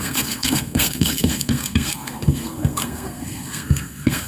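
Glue being spread onto leather with a small applicator: irregular quick scratchy scraping and dabbing strokes.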